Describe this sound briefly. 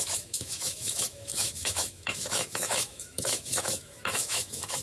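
Stone-on-stone grinding on a sil-batta: a hand-held grinding stone scraped back and forth over a grooved stone slab, crushing fresh green chillies, coriander and garlic leaves into chutney.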